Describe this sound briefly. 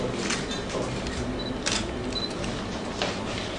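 Several camera shutters clicking at irregular intervals as a posed group is photographed, with short high beeps here and there between the clicks.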